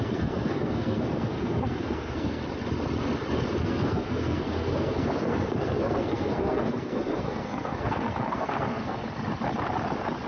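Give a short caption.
Motorcycle engine running on the move, with wind buffeting the microphone in a continuous rushing rumble.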